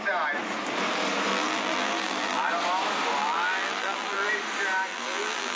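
Hobby stock race cars' V8 engines running together on a dirt oval, the pitch rising and falling as the drivers rev them. A public-address announcer's voice is mixed in.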